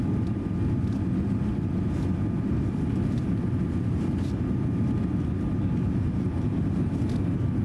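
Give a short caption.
Steady cabin noise inside a Boeing 787-8 airliner on final approach.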